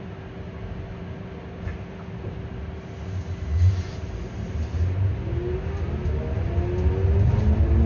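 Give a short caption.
Electric bus drivetrain.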